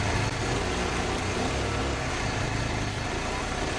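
AHP TIG welder running while tack-welding steel tubing: a steady buzzing hiss over a low hum.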